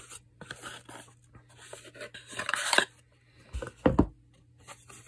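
Cardboard watch box and its foam insert being handled and shuffled, in uneven bursts of rustling and scraping, louder about three seconds in.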